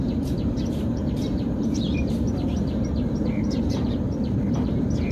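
Background noise with small birds chirping over it: a steady low hum under many short, high chirps repeating throughout.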